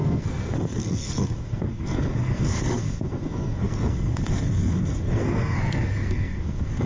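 Wind rumbling and buffeting on the microphone, with a few faint clicks and rustles.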